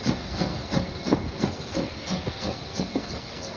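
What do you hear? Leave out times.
Strasburg Rail Road No. 90, a 2-10-0 steam locomotive, moving slowly.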